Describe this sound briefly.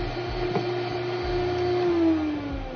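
Mueller centrifugal juicer's motor running at full speed with a steady whine.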